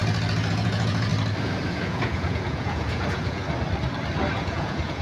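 Concrete mixer machine running, its engine giving a steady hum with a clattering rattle; about a second and a half in the hum turns into a rougher, noisier rumble.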